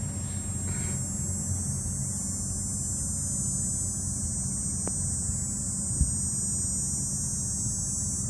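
Steady high-pitched buzzing of insects over a steady low hum, with a faint click about four and a half seconds in.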